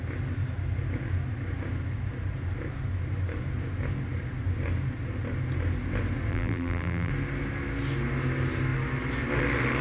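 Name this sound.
motorcycle engine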